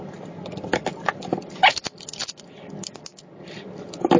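Sharp metallic clicks and clacks from the freshly reassembled Winchester Miroku 1886 lever-action rifle being handled and its lever action worked as a function check, the loudest a little before two seconds in and another near the end.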